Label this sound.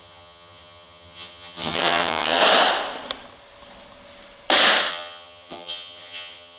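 softball catch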